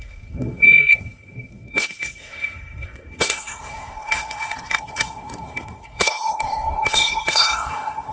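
A shot timer beeps once, then a rifle fires about seven rounds of steel-cased 300 Blackout over about six seconds. Steel targets ring on the hits, and the ring hangs on after the last shot.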